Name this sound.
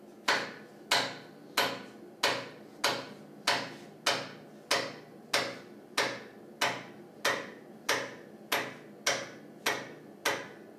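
power hammer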